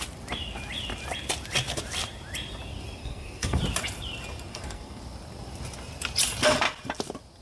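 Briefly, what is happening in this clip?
Scattered knocks and clunks from a floor jack and wooden blocking under a jacked-up boat.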